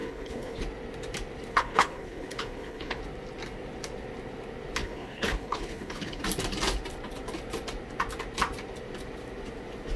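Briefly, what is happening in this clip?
Irregular light clicks, taps and scratches of Balinese kittens' claws and paws on a sisal scratching post and a wooden floor as they play and climb, over a faint steady hum.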